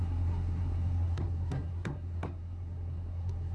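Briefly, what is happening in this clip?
Car engine, a 2005 Mini Cooper's four-cylinder, running at a steady idle.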